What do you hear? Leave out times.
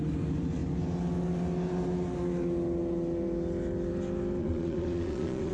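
Motorcycle engine running under way at road speed, heard from the bike itself.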